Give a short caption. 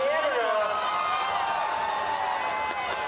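Crowd of spectators cheering, with several voices shouting and whooping over one another.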